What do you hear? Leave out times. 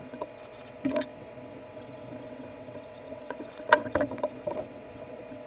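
Small metal camera parts, a Hasselblad 2000FC mechanism plate and gear wheel, being handled and cleaned with a cotton swab: soft rubbing and scattered sharp clicks and taps, a dozen or so.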